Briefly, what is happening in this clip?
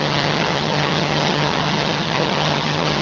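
Heavy rain falling steadily on pavement, puddles and roofs, an even, dense hiss, with a low steady hum underneath.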